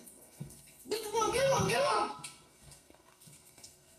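A young girl's voice: one loud, wordless vocal sound, wavering up and down in pitch, starting about a second in and lasting just over a second.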